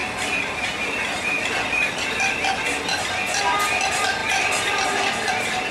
Subida Artillería, Valparaíso, Chile - Cacerolazo
grabado en valparaíso chile